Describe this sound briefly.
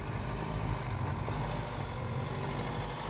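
A 4x4 driving: steady engine, tyre and wind noise with a low rumble.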